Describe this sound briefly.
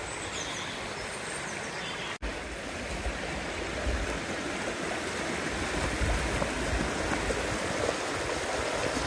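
Shallow stream rippling and babbling over stones.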